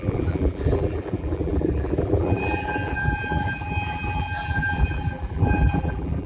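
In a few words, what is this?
train horn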